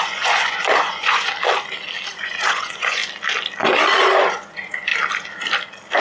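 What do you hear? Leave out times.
Thick squid masala sizzling and bubbling in a pot while a spatula stirs through it. There is a constant run of small pops and crackles.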